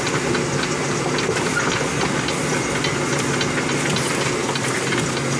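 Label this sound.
electric motor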